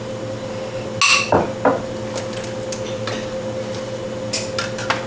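Hot mason jars of tomatoes being set upright on a metal sheet pan with light glass-and-metal clinks. About a second in comes one sharp ping: a canning lid sealing as the jar cools.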